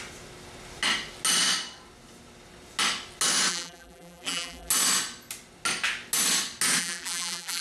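Hammer blows on a 3/4-inch socket used as a driver, knocking the drive-end bearing out of a CS144 alternator's aluminum drive-end housing, where the bearing is held by a rolled-over lip of the casting. About fifteen sharp metallic strikes, a few spaced apart at first, then coming steadily about two a second.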